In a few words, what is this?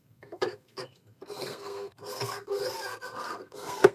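power drill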